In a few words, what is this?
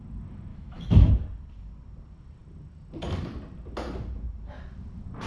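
thud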